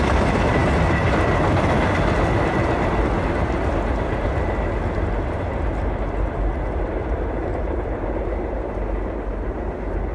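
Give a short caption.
MBTA commuter rail train passing close by, a diesel locomotive with bilevel coaches.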